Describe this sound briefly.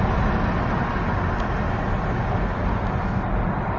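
Steady road and engine noise inside a car crawling through heavy traffic.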